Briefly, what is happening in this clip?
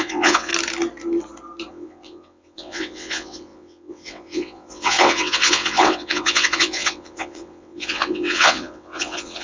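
Steel scraper spatulas clinking and knocking on a steel ice cream roll cold plate, in separate sharp strikes, with two longer stretches of crinkling and tearing as peanut butter cup packaging is opened and the cups unwrapped.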